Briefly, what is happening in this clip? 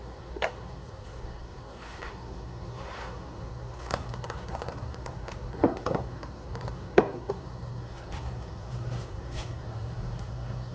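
Scattered light clicks and knocks from hands handling small metal parts and tools, about ten in all.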